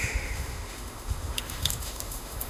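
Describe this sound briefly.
A thin stream of liquid trickling from a toy washing machine's drain hose onto ice cubes in a stainless steel mug, with small drips and clicks.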